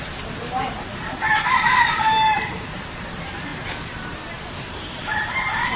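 Two faint, distant pitched calls over low background noise: one about one and a half seconds in, lasting about a second, and another starting near the end.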